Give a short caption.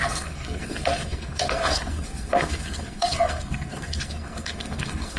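White plastic spoon stirring chicken thighs, onions, chilies and ginger in a skillet with a little cooking liquid, giving irregular scrapes and light clicks against the pan.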